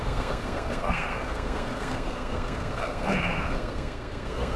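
Motorcycle engine running with a steady low rumble, with two brief higher-pitched sounds about half a second in and about three seconds in.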